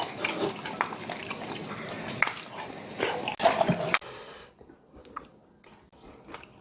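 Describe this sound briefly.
Mealtime eating sounds: chopsticks and spoons clicking against ceramic bowls and plates, with chewing.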